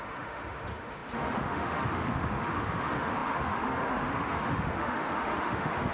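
Strong gusty wind buffeting the microphone: an irregular low rumble over a steady rushing noise that gets louder about one and a half seconds in.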